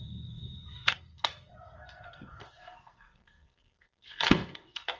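A homemade wooden rubber-band slingshot gun is fired and bursts a balloon: a loud, sharp crack about four and a half seconds in, followed by a smaller snap. Earlier, a rooster crows briefly.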